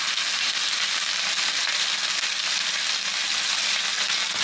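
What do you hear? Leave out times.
Sole fillets and curry leaves shallow-frying in oil in a non-stick pan, a steady sizzle.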